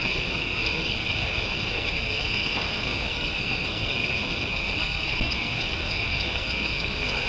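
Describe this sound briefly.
Night chorus of crickets and other insects: a steady high trill with a fast, evenly pulsing chirp above it, and a few faint ticks.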